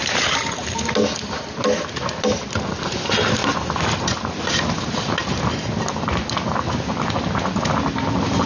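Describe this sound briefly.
Curved sickle blade chopping against a slab of bark on the ground.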